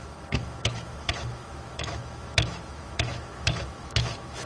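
Irregular light taps and clicks, about a dozen in under five seconds: a ragdoll cat's paw and claws tapping against window glass.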